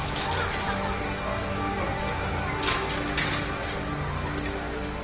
Xinyi District, Taipei City - Street performances